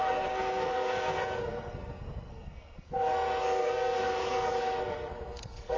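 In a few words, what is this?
train horn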